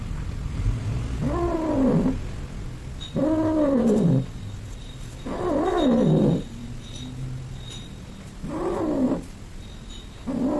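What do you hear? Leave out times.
Persian cats yowling during mating, the male mounted on the female in heat.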